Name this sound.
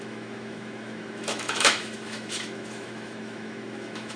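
playing cards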